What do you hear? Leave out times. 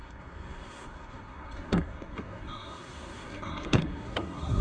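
A VW Golf GTI's driver door is opened and the bonnet release lever inside is pulled: a few sharp clicks and clunks with shuffling between them.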